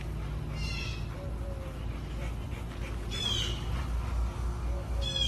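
A bird calling about every two seconds, each call a short run of high notes falling in pitch, over a steady low hum.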